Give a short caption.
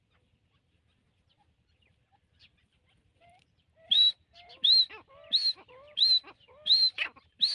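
Grey francolin (teetar) giving its loud territorial call.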